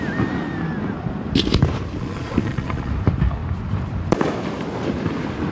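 Aerial firework shells bursting: a quick double bang about one and a half seconds in and a single loud bang about four seconds in, with fainter pops between them.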